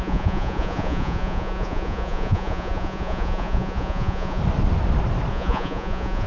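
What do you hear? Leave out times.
Wind buffeting the microphone in gusts.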